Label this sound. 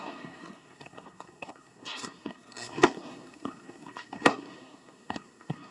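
tennis racket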